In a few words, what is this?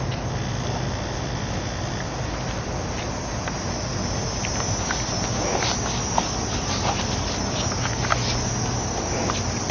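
insects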